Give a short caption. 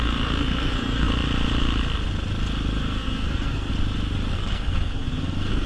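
Tao Tao TBR7 dirt bike's single-cylinder engine running under way on a trail, its pitch rising and falling with the throttle.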